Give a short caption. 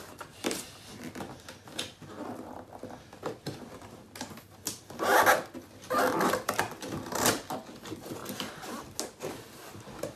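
Cardboard box being opened and rummaged through by hand: irregular rustling, rubbing and scraping of cardboard and packing.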